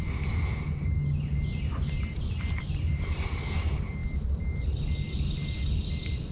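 Outdoor creek ambience: a steady low rumble under a faint high pip that repeats evenly nearly three times a second, with scattered faint bird chirps.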